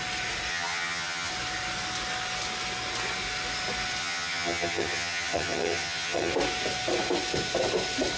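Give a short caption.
MOOSOO K17 Pro cordless stick vacuum running steadily on its low suction mode, a steady motor whine over the hiss of air through the hose.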